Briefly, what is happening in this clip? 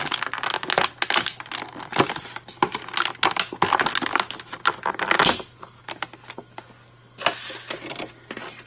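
Thin clear plastic packaging crinkling and crackling as hands work an action figure out of its bag, with tearing sounds.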